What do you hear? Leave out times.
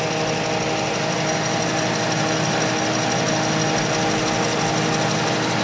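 Altair 8-inch floppy disk drive running with the computer: a steady mechanical hum and whir.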